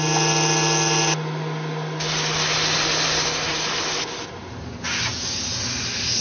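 Airbrush spraying paint, a steady hiss of air that breaks off briefly about four and a half seconds in and then starts again.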